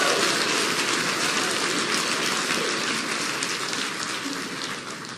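Audience applauding, the clapping steadily fading away.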